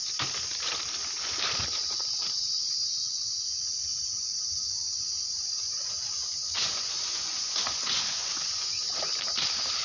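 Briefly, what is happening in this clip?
Steady high-pitched chirring of an insect chorus. Scattered sharp snaps and crunches of footsteps and twigs breaking in undergrowth sound over it.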